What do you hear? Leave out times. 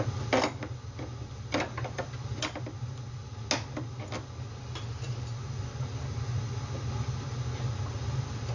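Hand working a car radiator's drain plug.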